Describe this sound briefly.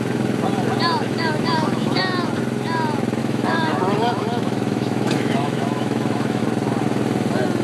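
A go-kart's small engine runs at a steady pitch.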